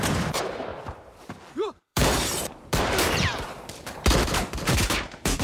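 Gunfire from several guns in a shootout, shots coming rapidly in volleys. The firing drops away briefly about two seconds in, then starts again loudly.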